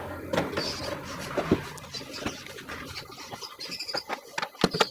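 A PVC pipe being pushed down into a plastic fan base through a metal pipe clamp. It makes a rubbing, scraping noise with many small scattered clicks and knocks of plastic being handled.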